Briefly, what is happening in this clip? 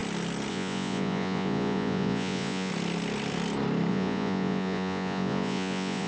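Engine of work machinery running steadily throughout.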